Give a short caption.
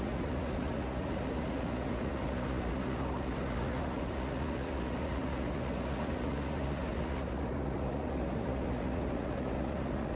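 Semi-trailer truck's diesel engine and tyres, a steady drone with an even engine hum while cruising at constant speed.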